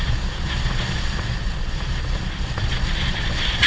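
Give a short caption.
Aluminum fishing boat under way on choppy water.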